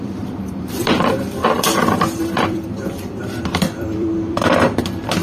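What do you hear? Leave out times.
Irregular clicks, taps and plastic crinkles as a plastic food container and a plastic bag are handled while raw chicken is seasoned.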